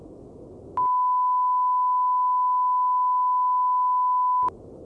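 Broadcast test tone: a single steady high beep of the kind played with colour bars to signal a technical interruption. It starts abruptly about a second in, holds for nearly four seconds and cuts off suddenly.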